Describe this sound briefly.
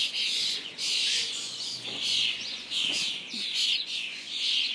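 A flock of common starlings, many of them newly fledged brown juveniles, calling without a break in a dense chorus of rapid chirps, the constant clamour of a fledging brood.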